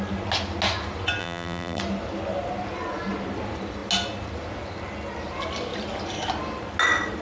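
A metal spoon clinking and scraping against a stainless steel bowl while stirring a semolina-and-yogurt batter as water is worked in. The clinks come irregularly, each with a short metallic ring, and the two loudest fall near the end.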